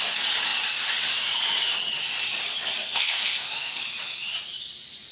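Tamiya Mini 4WD cars racing on a plastic track: the small electric motors whine at high pitch with a hissing rush of wheels and rollers along the track. The whine dies away about four and a half seconds in as the cars are lifted off the track.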